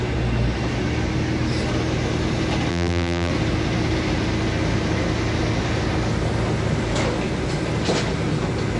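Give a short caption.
Diesel engine of a self-loading grab lorry running steadily while it powers the hydraulic crane and grab bucket loading soil.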